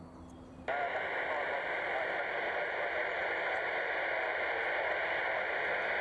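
Airband radio receiver giving a loud, steady static hiss with the tinny, narrow sound of a small radio speaker; the hiss cuts in abruptly about a second in, with no voice in it.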